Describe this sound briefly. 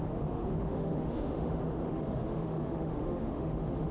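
Hong Kong Light Rail car running along a platform.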